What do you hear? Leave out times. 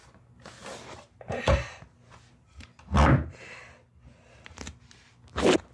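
Handling noise from a phone held against the body: the microphone rubs and bumps against clothing in scattered rustles and knocks.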